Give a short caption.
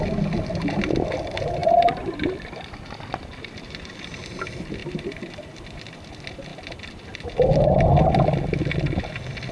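Scuba regulator exhalation bubbles heard underwater through a camera housing.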